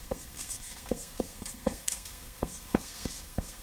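Marker writing on a whiteboard: faint, irregular short taps and squeaks as the letters are stroked out.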